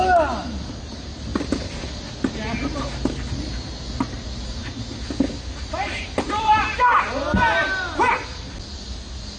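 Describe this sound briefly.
Doubles tennis rallies.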